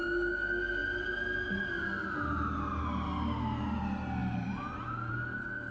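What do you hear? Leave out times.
A wailing siren, or several out of step. Each wail rises quickly, holds its pitch.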